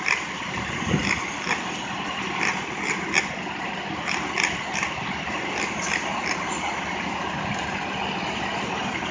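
A fire engine's motor idling as a steady hum under general city-street traffic noise, with faint scattered clicks.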